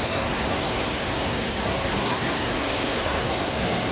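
Steady rush of Niagara Falls' water pounding down close by, with a hiss of drifting spray over it.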